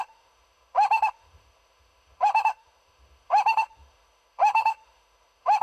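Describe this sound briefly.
Barbet call.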